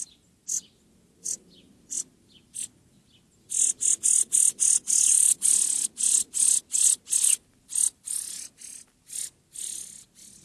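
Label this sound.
songbird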